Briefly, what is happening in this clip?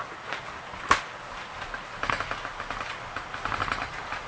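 HO-scale model train running on the layout track: a few sharp clicks.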